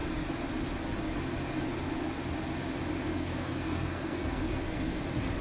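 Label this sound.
roar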